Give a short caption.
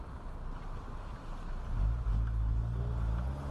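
Motorcycle engine running under the rider with a snapped clutch cable.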